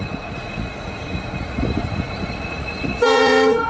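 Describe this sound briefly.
A diesel locomotive of an Indian Railways express approaches with a steady low engine rumble.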